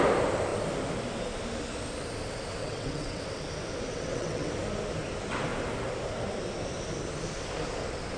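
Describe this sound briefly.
GT12 1/12-scale electric RC cars racing on a carpet track in a large reverberant hall, their motors giving faint high whines that rise and fall as they pass.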